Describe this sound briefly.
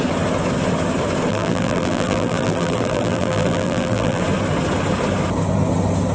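Massey Ferguson 520 Super II combine harvester running steadily while cutting wheat: a loud, even drone of the engine and machinery.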